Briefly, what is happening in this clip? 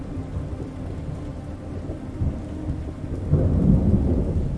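Thunder rolling over steady rain.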